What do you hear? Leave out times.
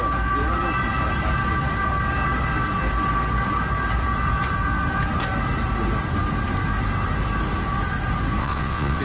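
Street traffic rumbling.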